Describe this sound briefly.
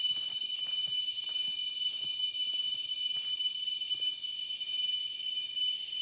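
Rainforest insect buzzing.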